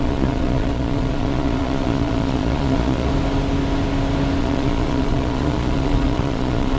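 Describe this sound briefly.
Bass boat's outboard motor running at steady high speed, a constant engine drone over the rush of water and wind from the hull and wake.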